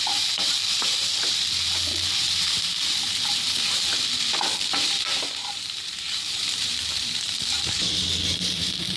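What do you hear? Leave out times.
Chopped okra sizzling as it fries in a pan and is stirred with a wooden spatula, with scattered scrapes and taps of the spatula.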